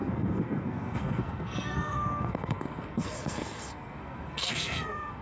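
Black street cat meowing three times, short calls about two and a half seconds apart. A few sharp clicks near the middle are the loudest sounds, with brief rustling around them.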